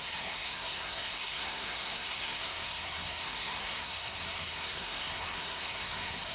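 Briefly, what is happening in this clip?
Sawmill band saw running and ripping keruing hardwood lengthwise, a steady continuous sawing noise with a faint whine.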